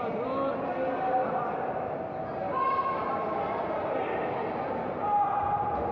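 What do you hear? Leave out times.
Many overlapping voices of spectators and coaches calling out, echoing in a large sports hall, with occasional dull thuds of kicks landing or feet striking the mats.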